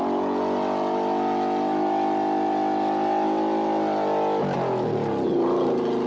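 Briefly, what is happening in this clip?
A cruiser motorcycle's engine revving hard and held at high revs while the rear tire spins in a smoking burnout, the pitch sagging and climbing back up several times.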